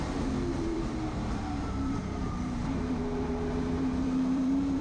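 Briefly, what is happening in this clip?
Racing saloon car's engine heard from inside its stripped cabin at speed, the engine note climbing under full throttle and dropping back in steps.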